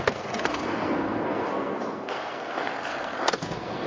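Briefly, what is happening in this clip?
Skateboard wheels rolling on a concrete floor with a steady crackly rumble, with several sharp clacks of a board.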